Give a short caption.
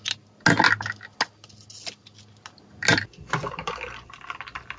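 A run of household handling noises.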